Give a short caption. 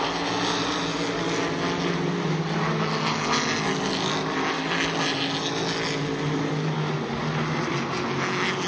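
Several sports-prototype and GT race cars driving past in a close stream at speed, their engines running loud and continuous. Overlapping engine notes rise and fall in pitch as the cars come by and pull away.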